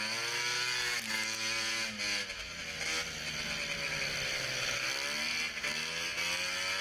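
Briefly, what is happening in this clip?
Racing snowmobile's two-stroke engine running hard, its pitch climbing and dropping again and again as the throttle is worked. A steady hiss runs over it throughout.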